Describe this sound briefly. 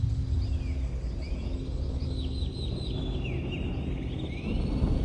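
Outdoor ambience: many short bird chirps over a steady low rumble.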